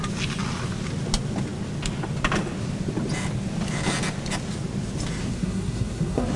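Soft rustling and a few light clicks from a person moving about and handling a folder, over a low steady hum of the room.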